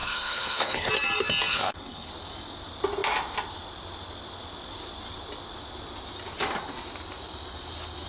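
An AC condenser's contactor buzzing steadily, its contacts fouled by ants so it hums instead of pulling in cleanly; the buzz cuts off abruptly about two seconds in. A quiet background follows with two brief rattles, one in the middle and one later.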